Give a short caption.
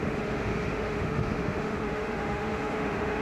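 New Holland 8870 tractor's diesel engine running steadily, a constant tone in its drone, while the Kinze planter's toolbar wings fold out.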